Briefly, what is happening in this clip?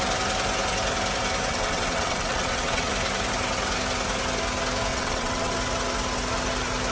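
Mitsubishi Canter truck's four-cylinder turbo-diesel engine idling steadily, heard inside the cab with the air conditioning blowing cold.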